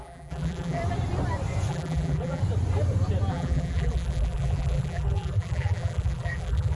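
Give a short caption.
Low steady rumble of a moving tour boat's engine and water, under the chatter of passengers.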